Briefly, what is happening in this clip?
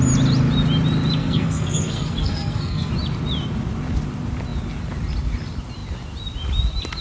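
Small birds chirping repeatedly in a garden.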